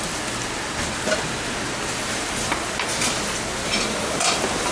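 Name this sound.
food handling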